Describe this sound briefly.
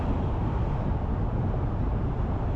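Steady rumble of a car being driven: road and wind noise.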